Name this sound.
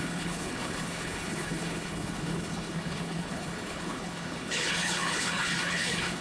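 vehicle horn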